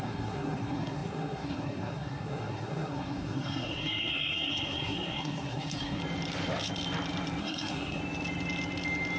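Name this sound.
mobile phone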